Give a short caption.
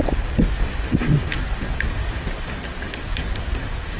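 Underwater on a reef: scattered sharp clicks and ticks.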